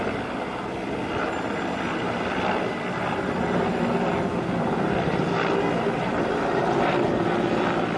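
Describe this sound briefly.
Mil Mi-17-type military transport helicopter flying past.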